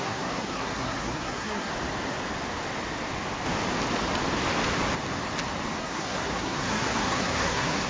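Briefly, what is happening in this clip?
Strong sea waves breaking and washing up the shore.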